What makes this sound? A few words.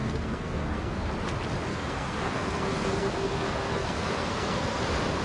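ocean waves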